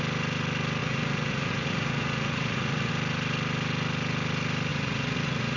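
Small engine running steadily on a Pantone-style GEET fuel processor, with fast, even firing pulses.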